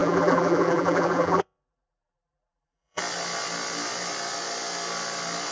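A hand file's last strokes on steel, then a loud power tool running steadily for about two seconds before it cuts off. After a silent gap, a bench grinder's wheel runs steadily as a steel lock part is held against it.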